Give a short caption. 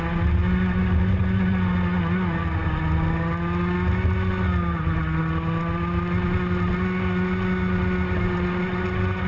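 Go-kart engine heard on board, its pitch climbing along the straights and falling off into the corners again and again.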